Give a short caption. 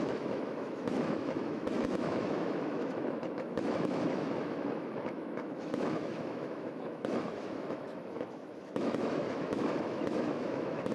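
Fireworks display.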